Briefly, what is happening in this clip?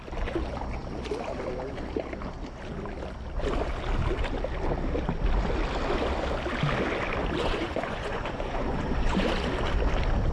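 Wind gusting on the microphone over water lapping, with scattered small knocks and clicks.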